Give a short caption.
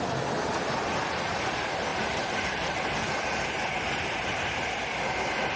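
Electric express passenger train passing at speed on overhead-wired main line track: a steady rumble of wheels on rail with clatter from the rail joints.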